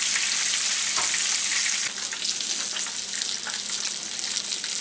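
Bluefish shallow-frying in hot oil in a skillet: a steady, dense sizzle with scattered crackles and pops, easing slightly about two seconds in.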